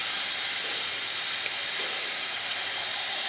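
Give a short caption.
Rolls-Royce RB211 engines of a Boeing 747-400 freighter at taxi power.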